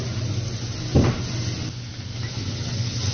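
Beef sizzling on a hot teppanyaki griddle, a steady hiss over a low steady hum, with a single sharp metallic clack of the chef's knife or tongs on the steel plate about half a second in. Toward the end the hiss builds as liquid poured from a bottle hits the hot plate and flashes into steam.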